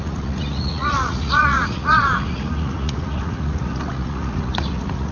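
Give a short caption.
Outdoor ambience with a steady low rumble.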